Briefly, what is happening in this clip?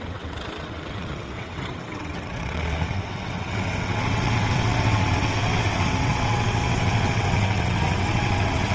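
Tractor diesel engine running steadily under load as it pushes earth with a front blade.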